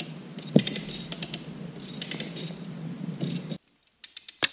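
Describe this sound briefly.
Hand-operated Maasdam rope puller being cranked.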